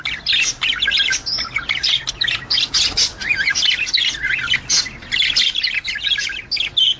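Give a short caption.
A flock of budgerigars chattering and warbling: a dense, unbroken run of quick chirps and squawks.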